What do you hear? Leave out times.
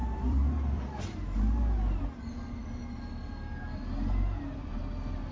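Heavy diesel engines of a loaded dump truck and a Shantui wheel loader working hard together under load as the loader pushes the truck uphill. The engine note swells and drops over and over, with a few sharp knocks in between.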